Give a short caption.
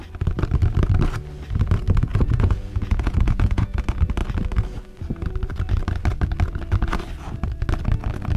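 Fingertips tapping rapidly on a cardboard shipping box: a fast, continuous patter of taps with a few brief pauses.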